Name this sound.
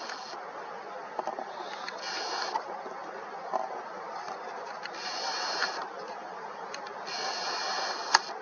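camera lens motor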